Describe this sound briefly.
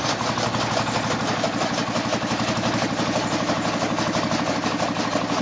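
14 hp stationary diesel engine running steadily under load, driving a chaff cutter whose flywheel blades chop green fodder; a fast, even mechanical clatter.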